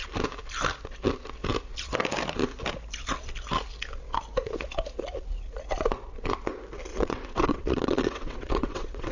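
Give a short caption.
Hard clear ice chunks being bitten and chewed, a dense run of rapid, sharp crunches that keeps going throughout.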